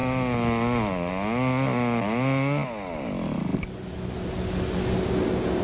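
Chainsaw engine revving up and down several times, then shut off about three seconds in and winding down. A steady hiss with a faint hum follows.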